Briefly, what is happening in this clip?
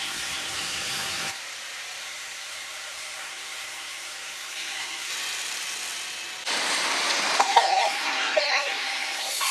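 iRobot Roomba 694 robot vacuum running: a steady motor hum with a constant whine, its level shifting abruptly a few times.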